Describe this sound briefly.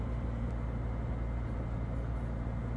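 Steady cabin noise of an Airbus A320neo shortly after takeoff, heard inside the cabin: a loud, deep rumble of engines and airflow with a faint, steady whine over it.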